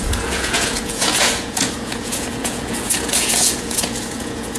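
Pokémon trading cards being handled, slid and flicked against one another in the hands, with a few faint soft clicks and rustles.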